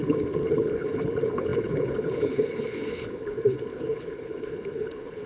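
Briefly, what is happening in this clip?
Underwater scuba breathing: a steady low rush of exhaled bubbles that swells and fades in long, slow waves.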